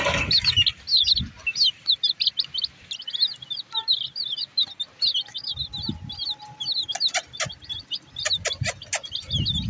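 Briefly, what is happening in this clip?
A flock of young domestic chicks peeping continuously.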